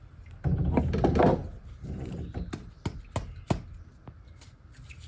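Sharp plastic clicks and knocks, five or six in a row over about a second and a half, as 3D-printed tower parts and net cups are handled and fitted.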